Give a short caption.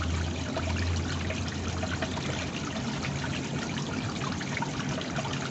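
Small stacked-stone garden waterfall trickling and splashing steadily into a pond.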